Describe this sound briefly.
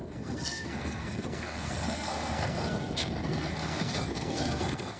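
Claas tractor's diesel engine working under load, with a rear-mounted flail mulcher shredding maize stalks. It grows louder as the rig passes close by.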